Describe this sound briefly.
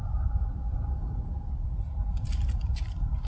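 Strong wind rumbling on the microphone outdoors, low and gusty.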